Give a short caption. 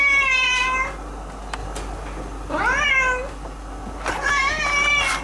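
Domestic tabby cat meowing over and over.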